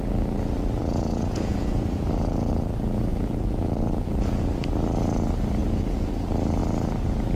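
Domestic kitten purring close up, a steady low rumble that swells and fades with each breath, about once every second or so.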